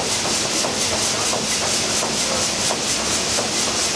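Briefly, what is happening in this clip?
SS Shieldhall's triple-expansion reciprocating steam engine running at speed: a fast, regular clatter from its moving rods and valve gear over a steady high hiss.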